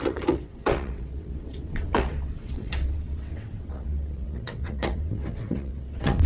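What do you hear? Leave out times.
A door's lever handle is turned and the door is opened, with scattered clicks and knocks of handling.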